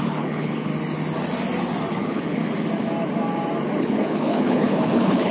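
Steady road traffic noise: a constant rush of passing vehicles, with a faint short tone now and then.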